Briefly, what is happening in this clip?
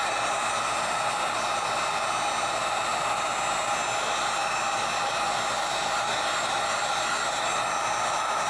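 Electric heat gun running steadily, a whirring blast of hot air with a faint whine, aimed at the gummed-up mechanism of a vintage sewing machine to soften old hardened oil and free a stuck lever.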